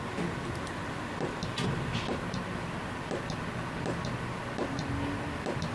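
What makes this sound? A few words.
button click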